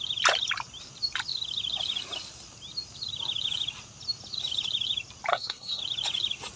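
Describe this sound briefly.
A small animal calling over and over.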